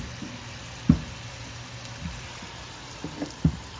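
Dull knocks from kitchen handling: a loud one right at the start and another about a second in, then softer ones and a quick cluster of three near the end, over a low steady hum.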